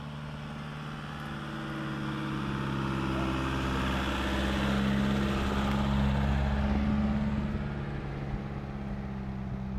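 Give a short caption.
Nissan Navara dual-cab ute's engine working under load as it climbs a dirt hill, growing louder as it comes past.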